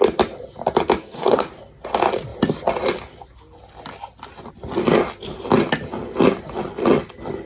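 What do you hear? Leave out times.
Close-up chewing and crunching of toasted Argo cornstarch chunks.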